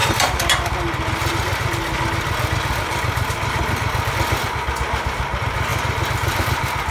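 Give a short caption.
Engine of a portable sawmill running steadily with a low throb.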